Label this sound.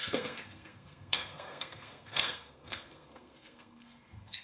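pliers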